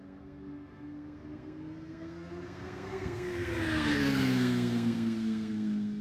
british superbikes 2005 ... superbikes qualifying two ... one point stereo mic to minidisk ...